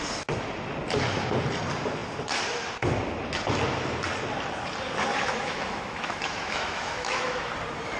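Ice hockey practice: pucks and sticks striking in irregular sharp knocks, the loudest a little past two and a half seconds in, over a steady hiss of skates on the ice.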